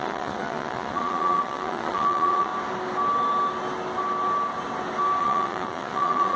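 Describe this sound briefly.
Large diesel buses running at a bus station: a steady, loud engine hum.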